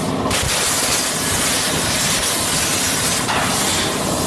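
CNC plasma torch arc hissing as it cuts through steel plate. The louder cutting hiss starts sharply about half a second in and drops away about three and a half seconds in, with a quieter steady hiss running underneath.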